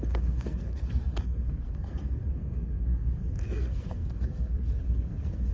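Bags being handled on a shop display: a clear plastic pouch and fabric bags crinkle and rustle, with a few light clicks and a longer rustle about three and a half seconds in, over a low steady hum.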